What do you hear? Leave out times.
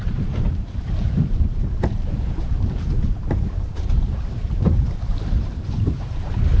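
Wind buffeting the microphone in a steady low rumble, over water rushing and splashing along the hull of a sailboat under way.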